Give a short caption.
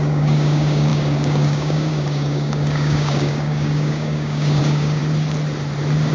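Jet ski engine running steadily at speed, a constant drone over rushing water and wind on the microphone.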